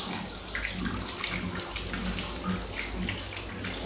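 Water poured from a plastic mug over a baby's back during a bath, splashing in a steady stream onto the body and the tiled floor.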